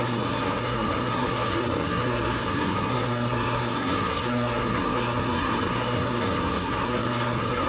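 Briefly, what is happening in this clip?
Vertical milling machine running steadily with its cutter milling a groove along the edge of an aluminum bar: a continuous motor and cutting hum with several steady tones.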